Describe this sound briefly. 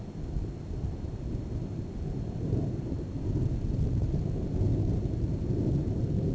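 Thunder from a passing thunderstorm.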